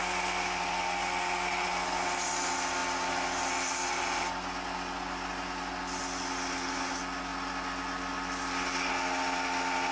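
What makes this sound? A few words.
power tool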